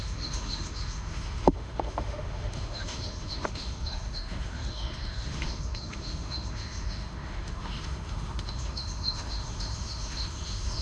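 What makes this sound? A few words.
songbird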